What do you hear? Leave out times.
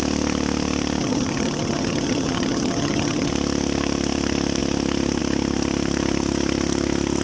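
Small motorcycle engine running steadily at an even speed, heard from the pillion seat of the moving bike.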